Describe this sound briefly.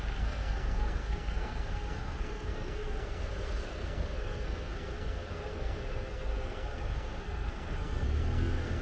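Street traffic: a motor vehicle engine running close by.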